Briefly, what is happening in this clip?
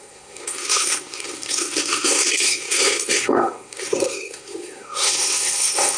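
Dried bay leaves being pushed by hand into a glass jar: crisp rustling of the leaves and a plastic bag, with scattered light clinks and taps against the glass.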